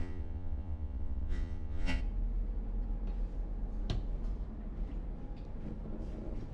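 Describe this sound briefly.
Serving utensils and a plate clinking against steel buffet trays.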